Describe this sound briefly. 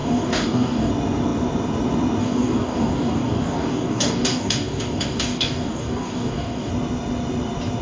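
A propane forge burner running steadily.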